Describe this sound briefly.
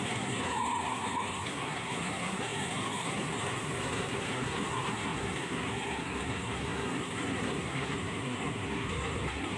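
Malkit 997 combine harvester running under load as it cuts standing wheat: a steady, dense mechanical din of engine and harvesting machinery.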